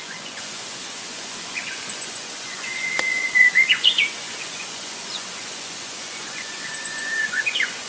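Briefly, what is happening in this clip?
A songbird singing four separate phrases, each a held whistle that breaks into a quick flourish, over a steady background hiss.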